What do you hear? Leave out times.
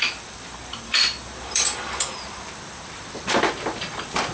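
Steel hand tools clinking and scraping on a bare motorcycle engine as a spanner and Allen key are fitted to the crankshaft end to undo the ignition rotor bolt. The sound is a series of sharp separate clinks with quieter scraping between them.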